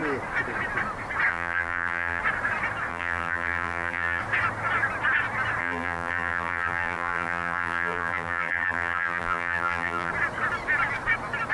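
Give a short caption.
Large flock of geese flying over, honking in a dense, unbroken chorus of many overlapping calls.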